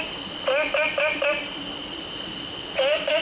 Stream, Frog Sound, On the bridge, late at night
Zoom H2n MS+XY
14 July 2016, 01:21